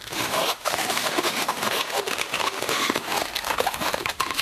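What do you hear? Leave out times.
Red 260 latex twisting balloon being twisted and looped by hand: a continuous dense rubbing noise of latex against latex and fingers, broken by a few brief pauses.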